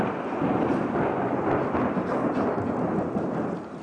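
A loud rumble of thunder that starts suddenly and dies away over about three and a half seconds.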